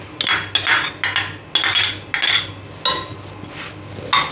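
Metal spoon clinking against a small ceramic bowl and a glass mixing bowl as boiled diced carrots are scraped into a couscous salad: about a dozen sharp, irregular clinks, a few of them ringing briefly.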